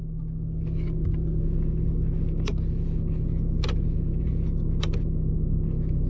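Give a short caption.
Audi A6 C6's 2.0 TDI four-cylinder diesel engine idling steadily.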